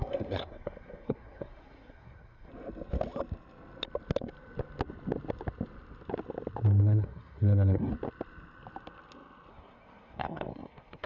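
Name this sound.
water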